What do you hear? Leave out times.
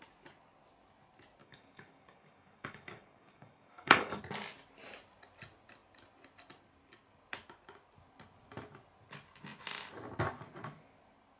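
Plastic K'nex rods and connectors snapping and clicking together as they are assembled by hand.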